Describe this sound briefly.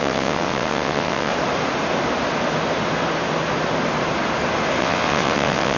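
Ocean surf breaking on the shore, heard as a steady, even rush of wave noise with no distinct single breakers.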